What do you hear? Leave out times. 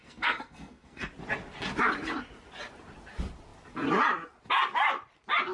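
Two puppies play-fighting, giving repeated short barks at an irregular pace.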